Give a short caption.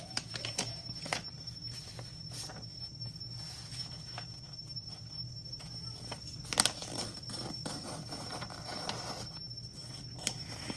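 A sheet of paper being folded and its creases pressed flat by hand: intermittent rustles and a few sharp crisp crackles.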